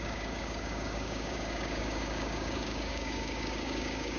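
2011 Skoda Superb's 2.0 TDI diesel engine (code CFFB) idling steadily, with its auxiliary belt tensioner worn and moving back and forth excessively.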